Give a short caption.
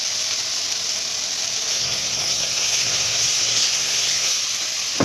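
Diced onions and garlic sizzling in oil in a wide aluminium frying pan, with a wooden spoon stirring and now and then knocking against the metal.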